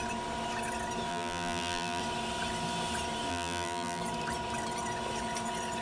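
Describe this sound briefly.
A steady hum made of several steady tones over a hiss, unchanging throughout.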